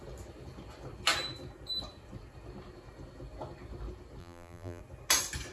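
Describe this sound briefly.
A metal utensil knocking and clinking against a stainless steel pot while spaghetti is stirred at the stove: a scattered string of sharp knocks, some with a brief ring.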